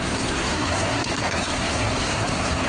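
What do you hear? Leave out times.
Steady rain falling, an even continuous hiss, with a few light clicks scattered through it.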